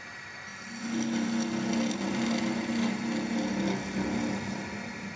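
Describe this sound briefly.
Wood lathe running steadily while a hand turning chisel cuts the spinning wooden chair leg.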